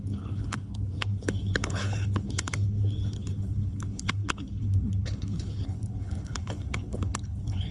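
Wood campfire crackling, with irregular sharp pops and snaps, over a steady low hum.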